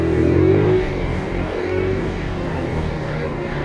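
GY6 single-cylinder four-stroke scooter engine running under throttle: its note rises a little, then settles lower and steadier after about a second as the throttle eases, with wind noise on the microphone.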